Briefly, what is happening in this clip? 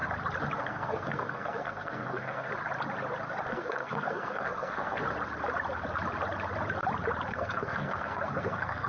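Shallow river water flowing and rippling over stones, a faint steady babble with fine splashy crackles.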